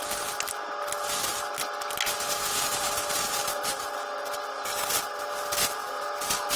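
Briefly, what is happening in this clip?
A plastic bag over a hand rubbing and scrunching through hair as dye is worked in, with scattered small clicks.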